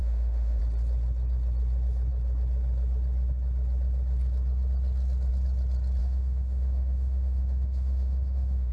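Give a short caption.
1946 Willys' four-cylinder engine running while driving, a loud low rumble.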